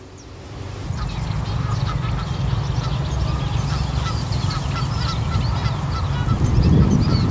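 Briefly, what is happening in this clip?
Canada goose and her goslings calling.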